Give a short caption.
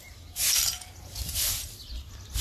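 Straw broom sweeping a bare dirt yard.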